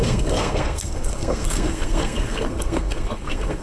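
A person biting and chewing food close to the microphone, with many small irregular crunches.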